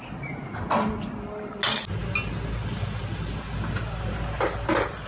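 Kitchen clatter of dishes and utensils: scattered knocks and clinks, with one sharp clink about two seconds in and a quick run of knocks near the end, over a steady low hum.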